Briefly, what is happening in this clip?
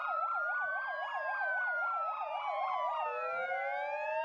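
Several emergency vehicle sirens from fire engines and an ambulance sounding together as a salute.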